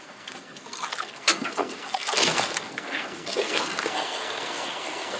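Water sloshing and splashing beside a small boat, coming in irregular surges.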